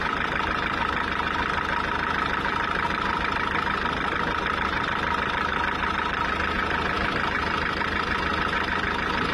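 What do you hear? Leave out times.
Home-made band sawmill running steadily without load, its blade spinning free with an even whine.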